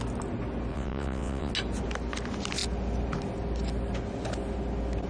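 Steady low room hum inside a shop, with a handful of light taps and rustles of handling between about two and three and a half seconds in.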